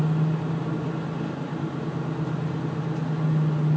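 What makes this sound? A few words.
truck engine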